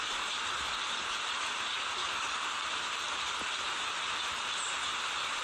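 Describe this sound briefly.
Steady rush of a small waterfall and stream, an even hiss of flowing water.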